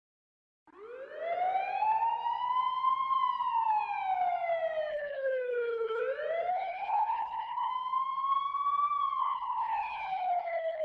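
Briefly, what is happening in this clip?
An emergency siren wailing.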